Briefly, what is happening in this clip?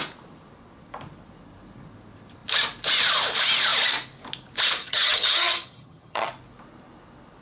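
Ryobi cordless drill boring pilot holes into the wooden edge of a workbench in several bursts.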